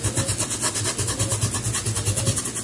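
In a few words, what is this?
paintbrush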